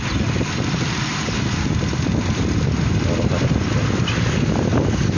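Wind buffeting the microphone with a steady low rumble of a vehicle moving along the road.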